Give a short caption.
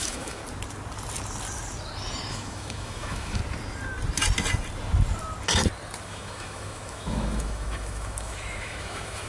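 Bare hands squeezing and pulling sticky raw minced meat on an enamel plate, making soft wet squelches, with birds chirping at times.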